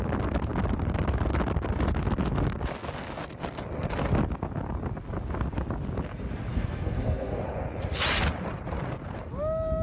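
Wind buffeting the microphone over the rumble of a vehicle driving on a sandy dirt track, filmed through an open car window. Near the end a man's voice rises into one long held call.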